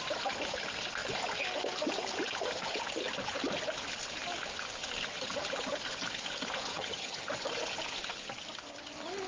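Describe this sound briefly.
Steady rush of running water, with faint taps and scrapes of concrete hollow blocks being set in place.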